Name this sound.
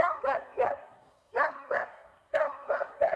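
dog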